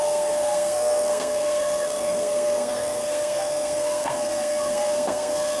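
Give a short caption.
Canister vacuum cleaner running steadily, its motor giving a constant whine over the rush of suction.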